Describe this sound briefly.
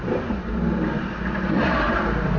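A motorcycle engine revs as the bike comes up alongside and settles in front.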